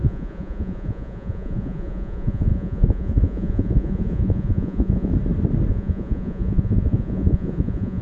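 Steady low rumble inside a moving vehicle's cabin: engine and road noise while driving slowly in traffic.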